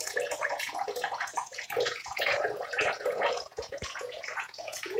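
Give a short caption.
A tap runs into a sink full of bath water, with small irregular splashes and trickles as a baby monkey moves about in the water.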